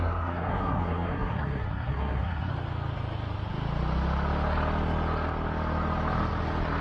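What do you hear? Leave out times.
Motorcycle engine running steadily while riding, with road and wind noise.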